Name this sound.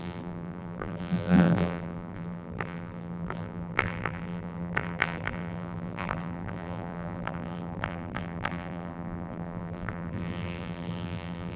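chalkboard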